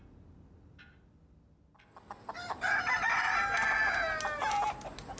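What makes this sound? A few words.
chicken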